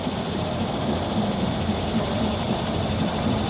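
A train hauled by a USATC S160 2-8-0 steam locomotive rolling across a river bridge, a steady dense rail noise with no break.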